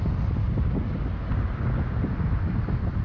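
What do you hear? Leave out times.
Road and engine noise of a car driving along a city street, a steady low rumble with wind buffeting the microphone.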